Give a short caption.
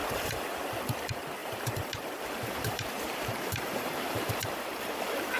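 Knife slicing through an onion on a wooden cutting board.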